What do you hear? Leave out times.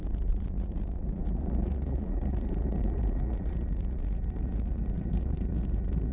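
Helicopter turbine engine and main rotor heard from inside the cockpit as it comes in to land: a loud, steady rumble with a faint high turbine whine.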